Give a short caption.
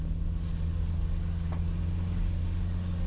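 Car driving.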